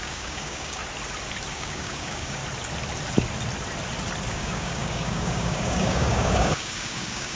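Shallow stream trickling faintly over stones. About halfway through, a short click is heard, and a low rumble builds up and then cuts off suddenly near the end.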